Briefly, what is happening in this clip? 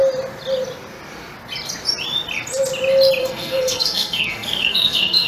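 Birdsong: small birds chirping and trilling in quick bursts.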